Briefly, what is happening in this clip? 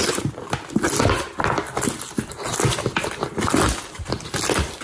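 Thick slime being squeezed, folded and stretched by hand, making dense wet crackling with small pops.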